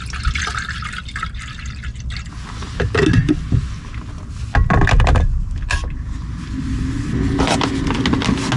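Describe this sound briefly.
Knocks and clatters as a kettle and water jug are handled and set down.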